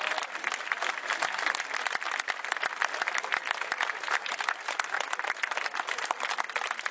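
Outdoor audience applauding steadily, a dense patter of many hands clapping.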